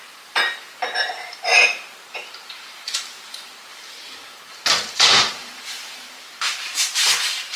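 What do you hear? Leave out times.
Scattered knocks, clicks and clinks of kitchenware being handled, as a wooden glass-fronted cabinet door is opened and dishes are taken out.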